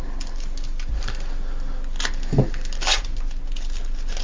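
Plastic wrapper of a 2024 Bowman Chrome hobby pack of baseball cards crinkling and tearing as gloved hands open it, in short scattered crackles, the loudest a little after three seconds in.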